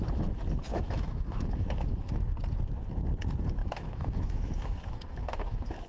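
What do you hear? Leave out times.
Mountain bike riding fast over a rough dirt and stone singletrack: the tyres rumble steadily over the ground, and the bike rattles with frequent sharp clicks and knocks from its chain and frame on the bumps.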